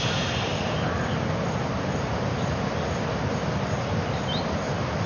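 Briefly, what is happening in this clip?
Outdoor garden ambience: insects chirping in an even, repeating high pulse over a steady background hiss.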